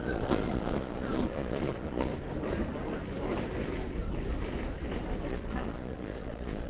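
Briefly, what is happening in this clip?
Continuous clattering rattle of a hand truck's small hard wheels rolling over stone paving joints, with passers-by talking.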